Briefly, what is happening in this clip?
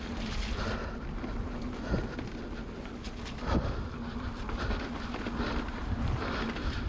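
Wind rushing over the microphone of a camera on a mountain bike riding down a dirt trail, with the tyres rolling and the bike rattling over bumps. A few sharper knocks stand out.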